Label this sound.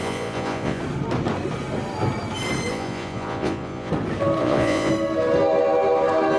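train horn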